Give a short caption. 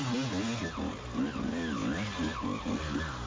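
1999 Honda CR250R's two-stroke single-cylinder engine as the dirt bike is ridden over rough single track.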